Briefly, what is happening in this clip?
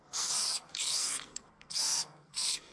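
Aerosol spray paint can hissing in many short on-off bursts as a graffiti piece is painted.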